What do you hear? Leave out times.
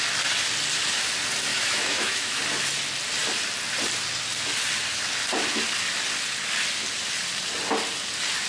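Kwetiau flat rice noodles sizzling in oil as they are stir-fried in a nonstick wok.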